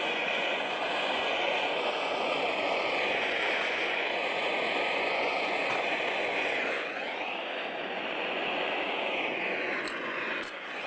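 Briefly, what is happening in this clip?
Gas-heated soldering iron hissing steadily while tin solder is run along a zinc seam. A faint tone in the hiss drifts up and down as the iron is moved.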